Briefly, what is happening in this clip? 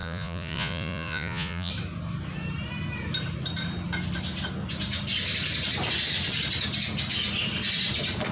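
A cat meowing several times in short, rising-and-falling calls over a low steady hum.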